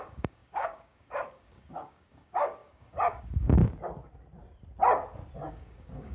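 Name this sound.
dog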